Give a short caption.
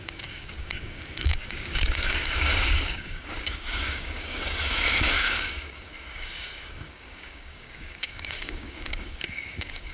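Snowboard sliding and carving on packed snow, its edge scraping in repeated swells, with wind rumbling on the body-mounted camera's microphone.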